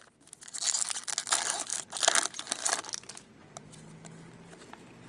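Foil wrapper of a trading-card pack being torn open and crinkled by hand. There are crackly bursts for about two seconds, starting about half a second in.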